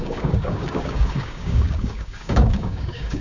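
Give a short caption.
Handling noise on a small fibreglass boat's deck: irregular knocks and thumps as a large fish just landed is moved about and unhooked, over wind gusting on the microphone.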